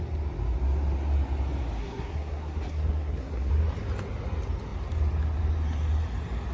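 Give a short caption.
Low, uneven outdoor rumble with a few faint clicks.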